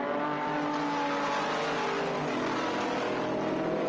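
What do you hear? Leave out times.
Sports-car race car engines running hard through a corner, several engine notes overlapping.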